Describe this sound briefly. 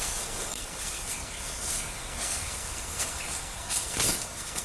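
Tent fabric being handled and shuffled inside a tent, with three sharp clicks.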